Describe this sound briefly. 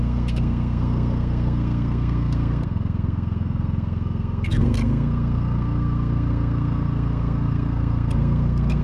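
Denyo engine-driven welder running steadily. Sharp irregular clicks and ticks come from the stick-welding rod being tapped and scratched against the steel tube to strike an arc.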